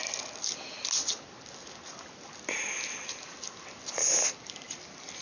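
Homemade glue-and-detergent slime being kneaded and squeezed in the hand, giving scattered sticky clicks and squelches, with a sharp click about a second in and a louder short hissing burst about four seconds in.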